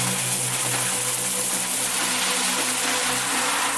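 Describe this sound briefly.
A steady stream of coins pouring and clinking onto a pile of coins in a metal box, over a few steady low tones.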